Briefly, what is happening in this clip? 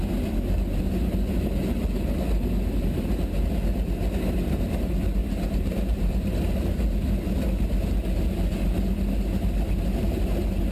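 Twin MerCruiser HP500 big-block V8 gasoline sterndrive engines running steadily, heard from right over the open engine hatch.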